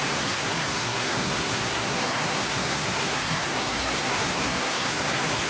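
Steady rushing noise, even and unbroken, loud enough to drown out a distant voice.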